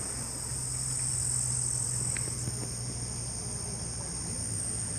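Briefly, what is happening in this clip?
Steady, shrill chorus of insects buzzing in riverside vegetation.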